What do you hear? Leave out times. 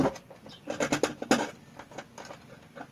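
Scattered clicks, taps and scrapes of a screwdriver, wires and plastic fittings being handled while wiring a wall switch and PVC junction boxes. The knocks come singly or in short clusters.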